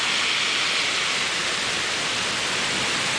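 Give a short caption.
Heavy thunderstorm rain pouring steadily onto a street, cars and tree leaves, a dense even hiss.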